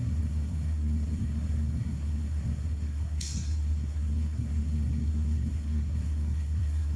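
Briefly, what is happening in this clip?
Steady low mechanical hum.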